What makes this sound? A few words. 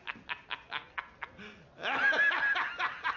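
laughter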